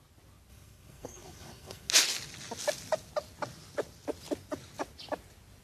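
Rooster's food call to his hens: a loud burst of noise about two seconds in, then a run of about a dozen short clucks, three or four a second. This is the calling a rooster makes on finding something to eat.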